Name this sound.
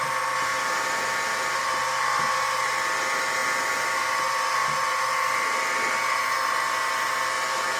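milling machine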